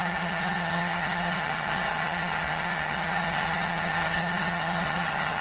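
Electric heat gun running steadily: a constant rush of blown air with a low hum from its fan motor.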